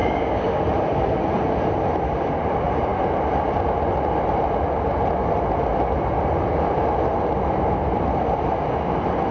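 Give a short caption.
A Hankyu electric train pulling away close alongside a station platform.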